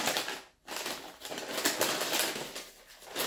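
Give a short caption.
Brown kraft paper bag crinkling and rustling in irregular bursts as it is handled, unsealed and opened by hand.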